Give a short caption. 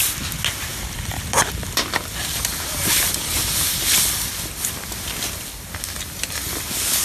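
Small eating and handling sounds: a few sharp clicks of utensils.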